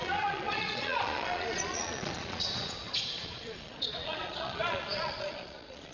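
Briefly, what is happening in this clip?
Sounds of a live basketball game in a large gym: the ball bouncing on the hardwood floor and sharp knocks of play, with players' voices calling out, echoing in the hall.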